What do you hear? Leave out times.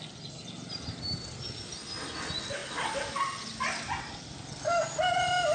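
Animal calls.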